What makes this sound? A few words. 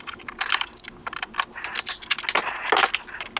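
coolant hose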